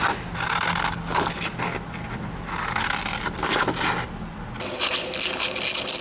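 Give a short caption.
Scissors cutting through stiff red card stock: a run of repeated snips with the scrape and rustle of the card as it is worked along the outline of a template.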